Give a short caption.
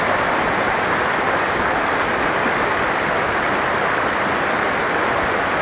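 Steady rushing of a mountain stream and small waterfalls cascading over rocks.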